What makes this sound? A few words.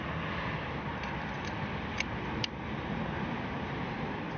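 ambient noise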